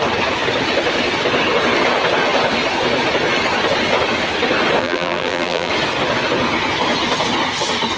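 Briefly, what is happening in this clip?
Rajdhani Express electric locomotive sounding one long, steady horn blast as it approaches.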